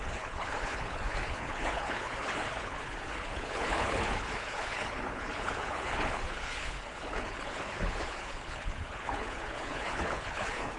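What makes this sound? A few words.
water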